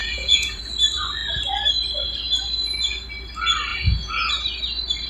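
Small birds chirping and calling, many short high chirps and twitters overlapping, with a soft low thump about three and a half seconds in.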